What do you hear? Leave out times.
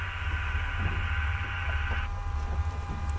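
Steady low rumble with a hum of several steady tones over it.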